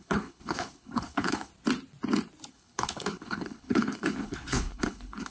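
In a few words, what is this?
chewing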